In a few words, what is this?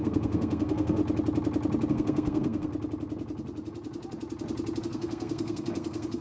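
boat engine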